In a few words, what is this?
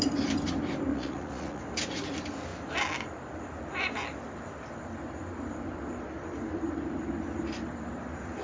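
parrot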